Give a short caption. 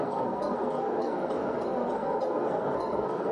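Steady running noise of a diesel train, heard from inside the driver's cab as it rolls along the track.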